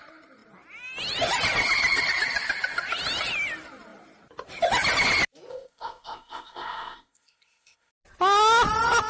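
Eerie wailing cries that glide up and down in pitch: a long falling wail, a drawn-out wavering cry, short broken calls, then after a brief silence a run of quick rising cries near the end.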